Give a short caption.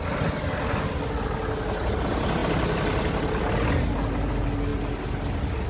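Diesel engine of a Renault Premium 270 dCi refuse truck running, a steady rumble with a few rises and dips in level.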